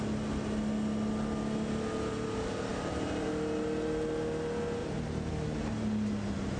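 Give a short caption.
BMW 318 (E21) four-cylinder engine heard from inside the cabin at speed on track, its pitch climbing under acceleration and dropping at each gear change or lift, over constant road and wind noise.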